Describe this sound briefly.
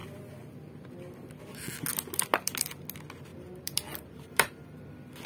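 Thin clear plastic blister packaging crinkling and crackling as it is flexed, with irregular sharp clicks and pops as figures are pried out of its wells.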